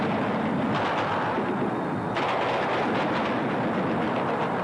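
Heavy gunfire: many shots in quick succession, overlapping into a continuous rattle, cutting off abruptly near the end.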